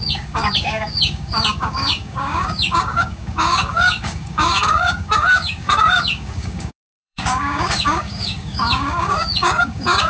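A young chicken calling over and over, short high peeps that fall in pitch, several a second, mixed with lower clucks. The sound cuts out completely for a moment about six and a half seconds in.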